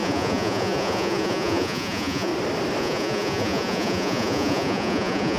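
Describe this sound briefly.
Steady, loud wind rushing over the microphone of a Bajaj Pulsar 150 motorcycle held at its top speed of about 100 to 110 km/h, drowning out most of the engine.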